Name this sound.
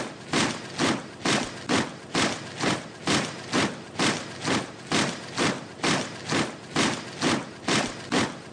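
thuds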